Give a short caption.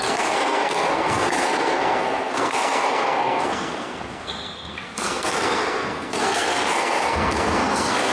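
Squash rally: the ball cracks off racquets and thuds against the court walls again and again, with short high squeaks of shoes on the wooden court floor, all echoing in the hall.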